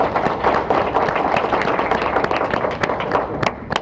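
A small audience applauding: dense clapping that thins out to a few scattered claps near the end.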